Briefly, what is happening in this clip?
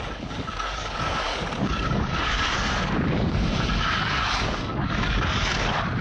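Wind rushing over the microphone of a camera worn by a downhill skier, mixed with the hiss and scrape of skis running over firm snow. It rises and falls in repeated surges, with a faint steady whistle running through it.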